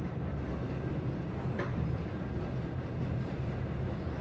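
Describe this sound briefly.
New York City subway N train running at speed, heard from on board: a steady, loud rumble of wheels on the track.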